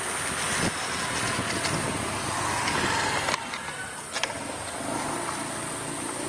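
Road traffic noise, with a motor vehicle running close by; louder in the first half, easing off a little past the middle.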